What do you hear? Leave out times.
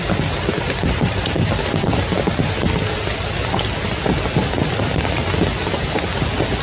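Steady rain falling on forest leaves and branches, with many close, sharp drips.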